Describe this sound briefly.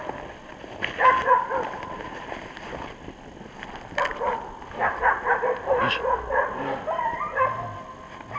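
West Siberian Laika hunting dogs barking over and over in quick runs, baying at a bear they are holding.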